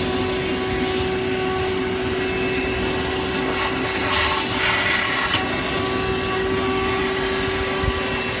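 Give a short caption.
Kessler K-9998 cordless handheld vacuum cleaner running with a steady motor whine.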